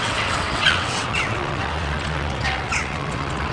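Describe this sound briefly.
Gulls and ducks calling: scattered short squawks and cries over a steady low rumble.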